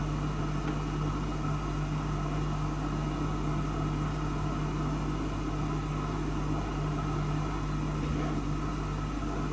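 Steady electrical hum with a light hiss, unchanging throughout.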